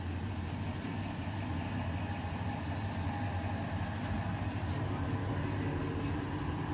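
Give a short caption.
Steady low hum and drone of hydraulic brake-lining moulding presses running, slowly growing louder, with a few faint metal clinks.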